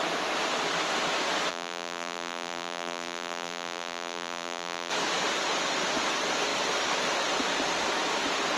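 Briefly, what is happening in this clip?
Steady rush of flowing water from a stream or small cascade, an even hiss that does not change.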